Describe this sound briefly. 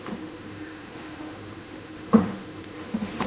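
Shallots, ginger and garlic frying in oil with freshly added chilli and turmeric powder, a faint steady sizzle.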